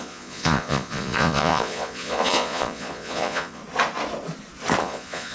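Irregular rubbing and light knocks from handling a mountain bike wheel, as its deflated tyre is worked off the rim by hand and a rag wipes the frame.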